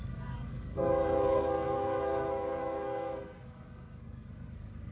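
Norfolk Southern freight locomotive's air horn sounding one long blast of several notes at once, starting about a second in and lasting about two and a half seconds, over a steady low rumble.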